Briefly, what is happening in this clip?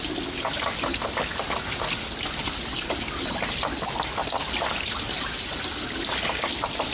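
Water pouring and trickling off a water wheel: a steady rush broken by many small, irregular splashes.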